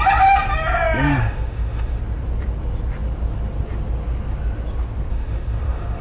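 A rooster crowing once, a loud call of about a second and a half that drops in pitch at the end, over a steady low hum.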